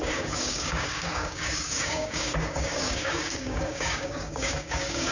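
Fingers rubbing dry flour and semolina with ghee against a steel mixing bowl, working the ghee (moyan) into the flour. Faint, irregular scratchy rubbing with small ticks.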